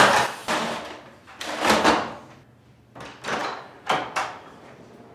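A run of sharp bangs and knocks from a bathroom door, about half a dozen over four seconds, with a longer rough burst about one and a half seconds in.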